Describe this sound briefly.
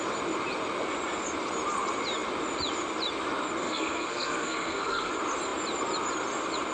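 Outdoor ambience: insects chirping in short, rapidly repeated high pulses over a steady background rush, with scattered brief high chirps.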